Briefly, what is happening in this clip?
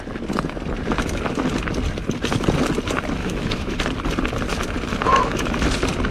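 Mountain bike riding down a narrow dirt-and-stone singletrack.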